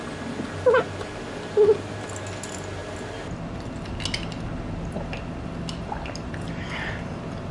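Two short, high, rising vocal sounds about a second apart, the loudest thing here, followed by faint clinks of ice in a glass of iced latte as it is lifted and sipped through a straw.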